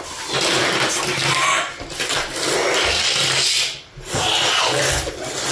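A child blowing up a rubber balloon by mouth: three long puffs of breath into it, with short breaks between them.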